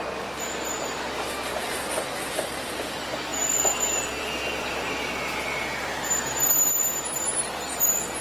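Street traffic noise from a city bus and cars passing close by, over a low steady hum. Midway through, a high squeal falls slowly in pitch for about two seconds.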